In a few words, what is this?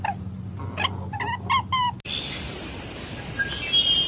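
sheep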